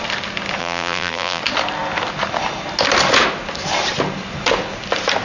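Plastic parts box and plastic packaging being handled: scattered crinkles, rustles and light knocks, the loudest pair about three seconds in.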